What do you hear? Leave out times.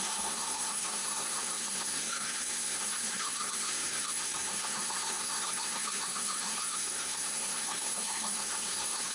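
Myford ML7 lathe running steadily under power, the workpiece turning in the chuck as the tool feeds into its bore, with a steady high whine over the machine's running.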